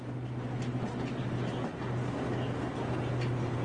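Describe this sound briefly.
Diesel-hauled passenger train running, heard from an open carriage window.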